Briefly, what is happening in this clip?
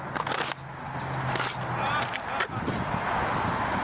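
Skateboard wheels rolling over a concrete sidewalk, with several sharp clacks of the board during tricks.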